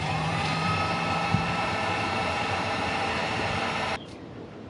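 Electric heat gun switched on, its fan whine rising to speed within the first second, then blowing steadily for about four seconds before cutting off abruptly. A couple of light clicks near the end.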